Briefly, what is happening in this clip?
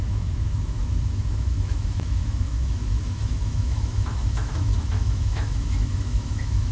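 Steady low rumble of a Burnham atmospheric gas boiler's burners firing.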